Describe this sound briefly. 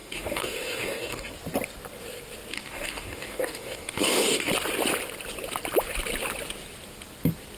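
Irregular splashes and knocks of shallow lake water as a Pro Boat Zelos 36 RC catamaran is lifted out at the shore, with no motor running.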